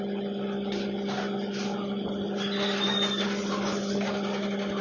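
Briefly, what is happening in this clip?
Electric chicken-cutting machine with a circular disc blade, its motor running with a steady low hum, broken by irregular sharp cracks as pieces of chicken are fed through and chopped.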